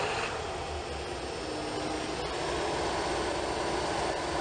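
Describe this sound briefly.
Ford Econoline van engine just started and running steadily, heard close up with the engine cover off inside the cab. The van has a fuel delivery problem, with fuel pressure low and dropping.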